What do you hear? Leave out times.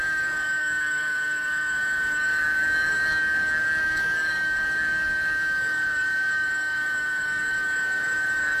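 The Bixler 1.1's 2620-size 1900kv brushless outrunner motor and propeller whine at a steady high pitch, recorded by the camera on board.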